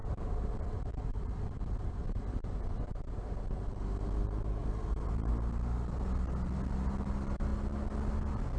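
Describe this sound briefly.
BMW R1200 GS Adventure's boxer twin engine running under way, mixed with wind and road noise.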